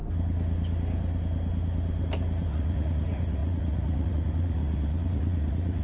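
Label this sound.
boat engine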